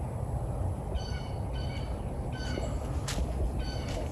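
A bird calling over and over in short calls, about one a second, over a low steady outdoor rumble.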